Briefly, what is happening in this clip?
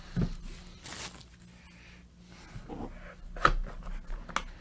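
A sealed trading-card hobby box being unwrapped and opened: plastic wrap tearing and crinkling, with scattered sharp clicks and rustles from the cardboard box being handled.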